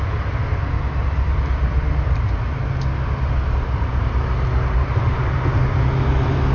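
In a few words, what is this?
traffic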